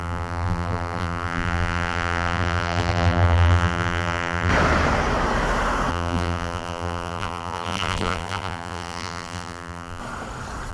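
A vehicle passing over the bridge: a low engine-and-tyre rumble swells to its loudest about three and a half seconds in, then slowly fades. Later comes a quick cluster of sharp knocks.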